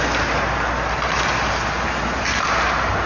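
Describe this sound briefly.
Ice hockey game play in a rink: a steady low hum under even background noise, with a few sharp knocks of stick or puck.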